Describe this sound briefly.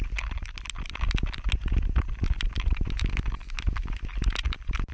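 Wind buffeting the microphone of a hand-held action camera, a heavy gusting rumble, with many irregular sharp clicks throughout.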